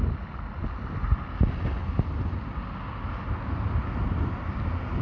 Soundscapes > Urban
A bus passing the recorder in a roundabout. The sound of the bus engine can be heard in the recording Recorded on a Samsung Galaxy A54 5G. The recording was made during a windy and rainy afternoon in Tampere.
bus, driving, engine